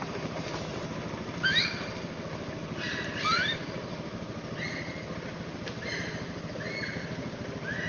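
Newborn baby macaque crying: a series of short, high calls about a second apart, several sliding upward in pitch, ending in one longer held cry. They are distress cries from an infant being held down and handled by a young monkey.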